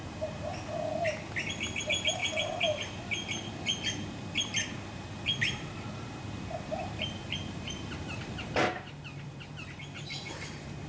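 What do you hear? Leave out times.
Birds calling outdoors: runs of quick, high, repeated chirps, with a few lower warbling calls between.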